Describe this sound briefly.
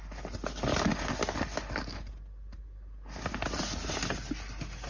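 Plastic zip-lock bags crinkling and paper sheets rustling as they are handled and unfolded, in irregular bursts with short pauses.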